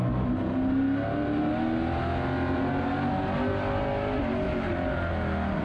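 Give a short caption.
Racing pickup truck's engine heard from inside the cockpit at race speed.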